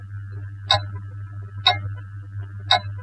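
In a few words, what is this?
saw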